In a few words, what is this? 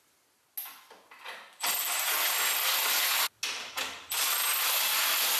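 power tool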